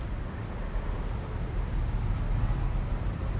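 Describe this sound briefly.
Steady low outdoor rumble with no distinct event, the kind of background that wind on the microphone and road traffic make on an open promenade.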